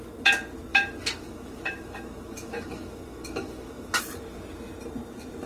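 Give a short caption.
Stainless steel spigot parts clinking and tapping against a glass beverage dispenser as the spigot is fitted into the jar's opening and tightened.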